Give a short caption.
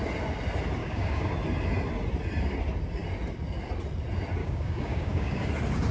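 Container wagons of a long intermodal freight train rolling past, with a steady rumble and clatter of steel wheels on the rails.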